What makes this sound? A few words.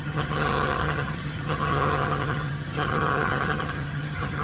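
boat horn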